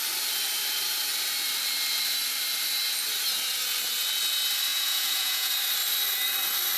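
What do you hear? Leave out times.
Angle grinder with an abrasive cut-off disc cutting through a steel plate to rough out a knife blank: a steady, high-pitched grinding of the disc through metal.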